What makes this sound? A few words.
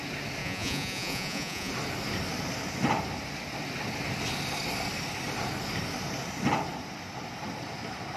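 construction machinery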